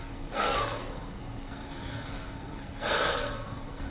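A man breathing hard to recover from a set of sit-ups: two heavy breaths, about two and a half seconds apart, with a fainter one between.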